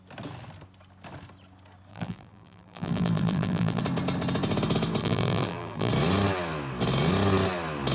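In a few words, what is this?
motorcycle engine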